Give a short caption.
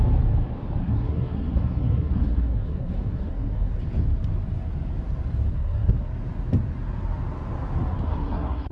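Steady outdoor street traffic noise, a continuous rumble with a hiss above it.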